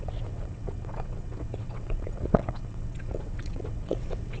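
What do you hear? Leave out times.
Close-up eating sounds.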